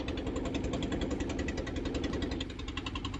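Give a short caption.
An engine running steadily with a fast, even firing rhythm.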